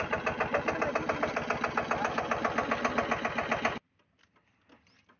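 Single-cylinder diesel engine of a Massey Ferguson 5118 mini tractor running steadily, with a quick, even chugging pulse. The sound cuts off suddenly about three and a half seconds in, leaving a few faint clicks.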